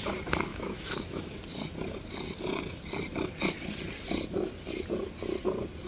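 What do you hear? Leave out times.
Domestic cat purring steadily while being stroked, with a few light clicks over the purr.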